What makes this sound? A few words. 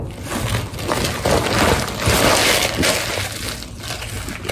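food wrapper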